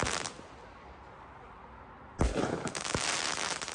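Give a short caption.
Brothers Pyrotechnics 'Super Stock Car' 16-shot firework cake firing.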